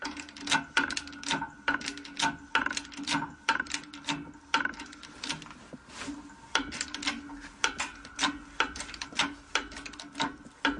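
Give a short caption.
Hydraulic shop press forcing a worn rubber bushing out of a Honda Civic rear lower control arm: a rapid run of metallic clicks and clinks over a steady hum.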